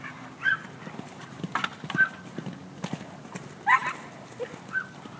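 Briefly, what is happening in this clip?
A horse galloping in a pasture, its hooves thudding on the turf, while a dog running alongside gives several short, high barks.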